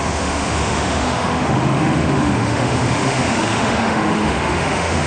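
Steady low traffic and engine rumble, with a departing fire engine's siren rising and falling faintly over and over.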